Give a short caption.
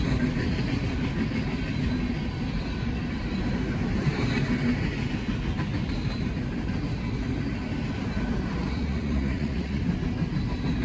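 Diesel-hauled freight train passing, with locomotive engine sound and steel wheels rolling on rail.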